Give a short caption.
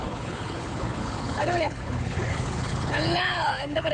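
A motor vehicle passes close by on the road.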